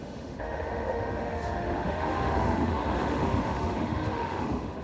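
City tram passing close by on its rails: a steady rolling rumble that starts suddenly about half a second in, grows louder, then fades near the end.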